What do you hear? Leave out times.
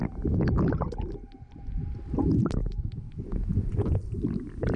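Sea water heard through an action camera's waterproof housing as it goes under.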